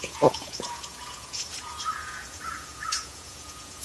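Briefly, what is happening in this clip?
White Pekin ducks feeding, heard faintly.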